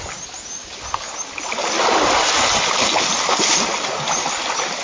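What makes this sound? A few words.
ambience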